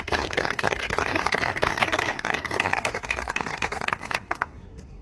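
Audience applauding with many people clapping at once. The applause stops about four and a half seconds in.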